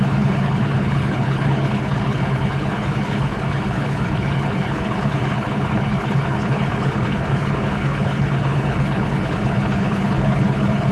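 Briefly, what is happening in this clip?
An engine idling, heard from inside a car's cabin: a steady low hum that does not change.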